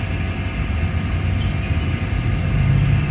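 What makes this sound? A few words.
rumble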